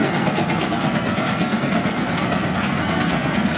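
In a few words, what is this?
steam train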